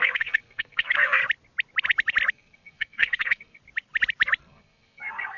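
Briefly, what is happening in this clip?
Common quail (batair) calling over and over.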